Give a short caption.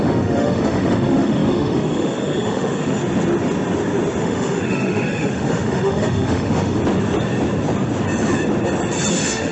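A freight train's cars rolling past close by: a steady, loud rumble of steel wheels on rail with scattered clicks.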